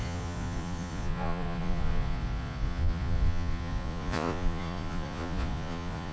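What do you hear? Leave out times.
A car engine idling with a steady low rumble.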